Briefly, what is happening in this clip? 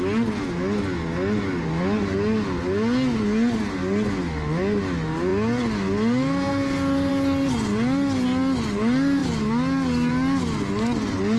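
Ski-Doo 850 turbo snowmobile's two-stroke engine revving up and down over and over as the throttle goes on and off through tight, technical climbing in deep snow.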